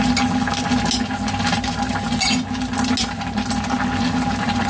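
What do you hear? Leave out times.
Instant ramen and dumplings at a rolling boil in an amber glass saucepan on an electric cooktop: steady bubbling over a constant low hum. A few sharp clicks come here and there as metal chopsticks knock against the glass pot while stirring the noodles.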